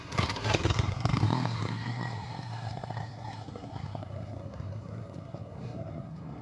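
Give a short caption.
Motorcycle engine revving as it pulls away, with some clatter.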